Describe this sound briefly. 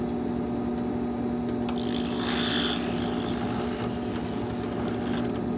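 Benchtop drill press motor running steadily with a hum, broken by several short bursts of the bit cutting into the laminated wood pieces of the box.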